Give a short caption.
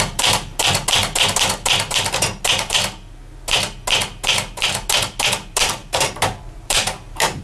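Manual typewriter typing.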